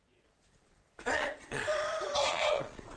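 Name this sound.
laughter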